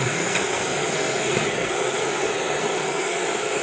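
Gas stove burner running steadily under an empty stainless steel wok as the bare pan is heated for seasoning: an even, rushing noise with no breaks.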